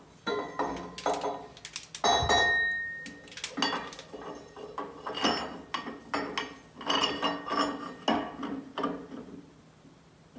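Steel milling-machine spindle being slid through its housing and the drive pulley: a string of metal clinks and knocks, the loudest a little over two seconds in with a brief ringing tone.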